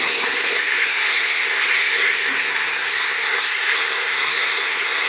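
Small plastic blow-moulding machine running: a steady hum with a hiss, the hiss growing stronger about half a second in.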